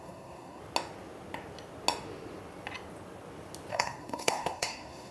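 A metal spoon scrapes semolina batter out of a mixer-grinder jar into a metal cake tin, knocking against the jar and tin. It gives scattered sharp clinks and knocks, with a quick cluster of them near the end.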